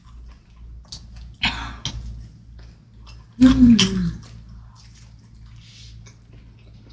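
Close-miked eating sounds: small crunchy chewing clicks of crispy pan pizza, with a louder noisy bite or slurp about a second in. About three seconds in there is a short vocal sound falling in pitch.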